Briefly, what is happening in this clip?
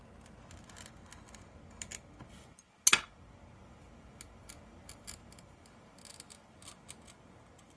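A hand-held glass cutter scoring sheet stained glass with a scratchy hiss, in a couple of short strokes, and sharp snaps and clicks as the scored pieces are broken off and set down on a plastic waffle-grid cutting surface.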